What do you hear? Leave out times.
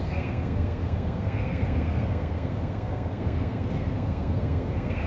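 Steady road and engine noise inside a car cruising on a multi-lane highway: an even low rumble with tyre hiss.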